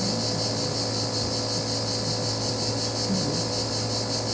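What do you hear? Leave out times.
Steady high-pitched hiss over a low, even hum.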